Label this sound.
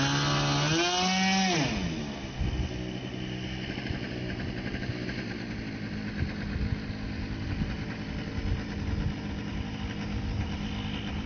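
model airplane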